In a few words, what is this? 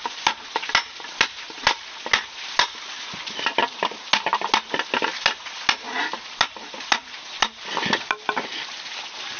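hammer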